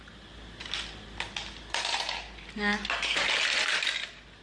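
Hard plastic toys clicking and clattering against each other in a plastic basket as it is handled. There are a few separate clicks at first, a short pitched note near the middle, then a second of dense rattling.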